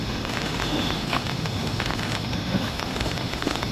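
Rain falling on pavement: a steady hiss with many scattered, irregular drop clicks.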